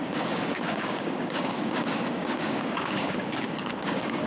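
Aerial fireworks display: shells bursting in quick succession, about two sharp bangs a second, over a continuous noise with no break.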